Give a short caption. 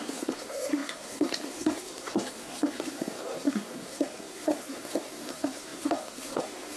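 Mother dog's mouth sounds as she tends her newborn puppy.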